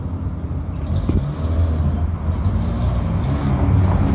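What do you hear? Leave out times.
1939 Austin 8's four-cylinder engine driving on the street.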